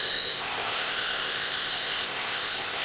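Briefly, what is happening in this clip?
Angle grinder with an abrasive disc running and grinding down a weld bead on aluminium. The motor's steady whine sags and wavers a little at times as the disc is pressed onto the metal.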